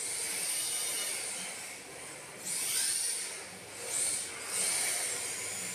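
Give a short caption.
Electric RC drift cars sliding on a polished tile floor: the tyres hiss and squeal on the smooth surface while the electric motors whine up and down in pitch with each burst of throttle.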